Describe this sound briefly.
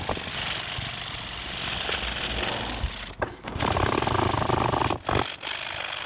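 Hand-sanding a resin-cast banksia pod knife handle with abrasive paper. Irregular scraping strokes and a few sharp taps come first.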